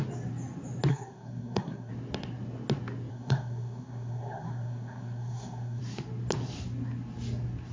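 Six sharp, irregularly spaced clicks and taps over a steady low hum: handling noise from a hand-held camera being fumbled with to switch it off, with a faint rustle in the second half.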